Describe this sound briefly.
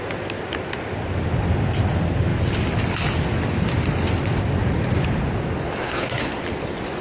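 Scattered sharp clicks and clinks of a wire-mesh muskrat colony trap being handled.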